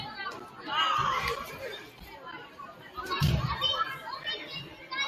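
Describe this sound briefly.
Children's voices calling and chattering in a gymnasium, coming and going in short high-pitched bursts.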